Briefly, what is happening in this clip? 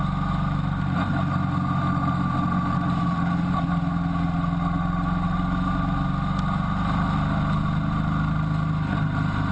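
Motorcycle engine running steadily at road speed, its pitch rising and falling gently with the throttle, under a low rush of wind on the bike-mounted camera.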